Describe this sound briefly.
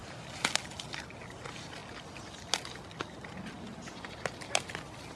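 A goat browsing on a leafy shrub at close range: irregular crisp snaps and crunches as it tears off and chews leaves and stems, over a low steady background noise.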